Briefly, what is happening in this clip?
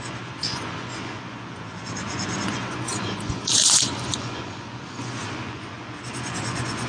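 Coloured pencil shading on paper: a faint, uneven scratching that comes and goes in spells of strokes.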